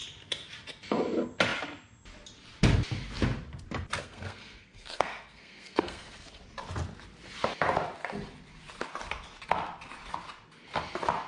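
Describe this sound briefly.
Kitchen handling sounds: a long, irregular string of knocks, clatter and thunks as jars, a door and utensils are moved about.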